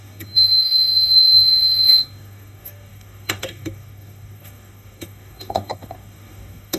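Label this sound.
multimeter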